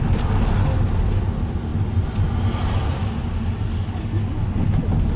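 Steady low rumble of engine and road noise heard inside the cabin of a moving road vehicle.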